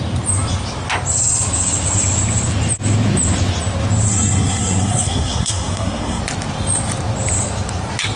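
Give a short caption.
Scattered clicks and scrapes of a metal spoon against a small open food tin, with the crinkle of foil biscuit wrappers, as pâté is scooped and spread on a biscuit. Under it runs a steady low rumble.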